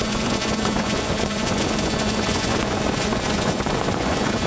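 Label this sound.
drone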